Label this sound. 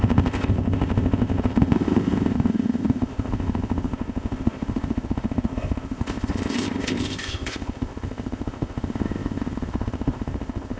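motorcycle engine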